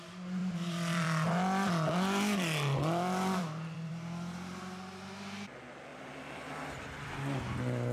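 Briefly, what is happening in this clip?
Rally car engine at high revs through a tight corner, its pitch dipping and rising several times as the driver lifts, brakes and gets back on the throttle.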